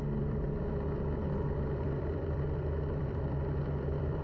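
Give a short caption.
Snowmobile engine running steadily at speed.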